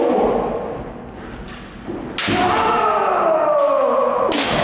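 Kendo sparring: two sharp cracks of bamboo shinai strikes, about halfway in and near the end, each followed by a long kiai shout that falls in pitch, echoing in a large hall. A shout from an earlier strike is dying away at the start.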